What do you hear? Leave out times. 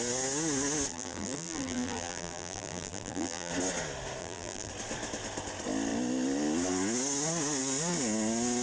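Hard-enduro motorcycle engine heard from on board, revving hard and falling off again and again as the bike is ridden fast over a dirt course. It briefly drops back off the throttle several times before picking up again.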